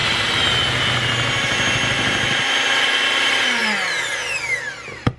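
Electric hand mixer running at speed, its beaters whipping eggs and erythritol to a foam in a glass bowl. About four seconds in it is switched off and its whine falls away as the motor spins down, followed by a sharp knock near the end.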